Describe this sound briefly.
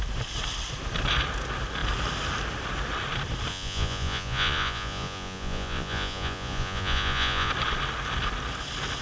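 Wind buffeting the GoPro's microphone over the rush of water along a sailboat's hull as it sails heeled; the water noise swells and falls in irregular surges.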